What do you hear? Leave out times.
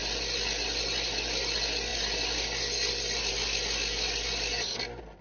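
Electric knife sharpener running, its motor humming steadily while a knife blade is drawn through the slot against the spinning grinding wheels with a continuous grinding rasp.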